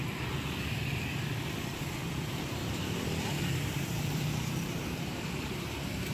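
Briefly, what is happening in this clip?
Motorcycle and scooter traffic passing, a steady mix of small engines running, with people's voices in the background.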